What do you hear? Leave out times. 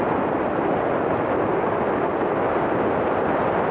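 Wind buffeting the microphone of a motorcycle-mounted action camera at about 60 to 75 km/h.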